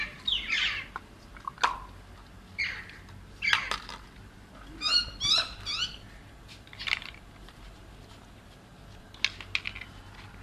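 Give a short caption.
Alexandrine parakeets calling.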